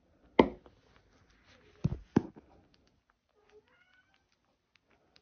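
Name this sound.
kitten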